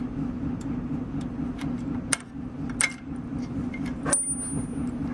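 A few sharp metal clicks and clinks, spread over several seconds, as the lower die is set into the track of a crimp applicator and its die screw is worked with a hex key. A steady low hum runs underneath.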